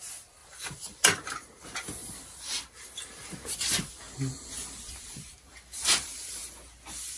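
A series of short, faint scrapes and rubbing sounds of a pump sprayer's wand and hose being handled around a wooden headboard, the loudest about a second in and again about five and a half seconds in.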